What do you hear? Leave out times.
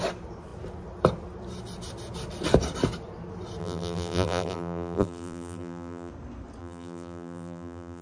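Chef's knife mincing lemon on a wooden cutting board.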